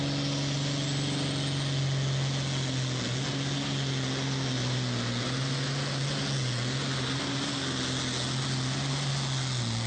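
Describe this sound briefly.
John Deere 6030 pulling tractor's turbocharged diesel engine running flat out under load as it drags the pulling sled.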